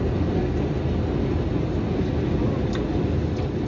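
Steady, deep cabin noise of a passenger plane in flight.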